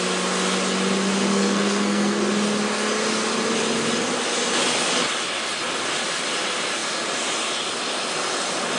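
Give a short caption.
JAS-39 Gripen's Volvo RM12 turbofan running on the ground.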